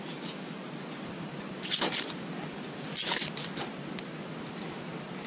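Protective paper masking being peeled off laser-cut acrylic parts: two short tearing rustles, about one and a half and three seconds in, with a few faint clicks.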